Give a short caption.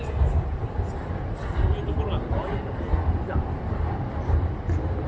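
City street ambience: indistinct voices of passers-by and traffic over a heavy, uneven low rumble.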